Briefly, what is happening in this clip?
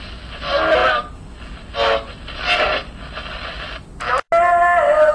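A radio being tuned across the dial.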